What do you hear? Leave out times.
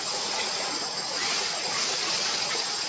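Chorus of forest insects singing a steady high-pitched drone.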